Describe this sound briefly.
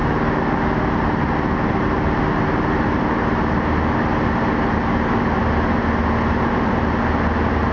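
Light single-engine propeller aircraft heard from inside the cockpit during aerobatics: steady engine and propeller drone under loud rushing airflow.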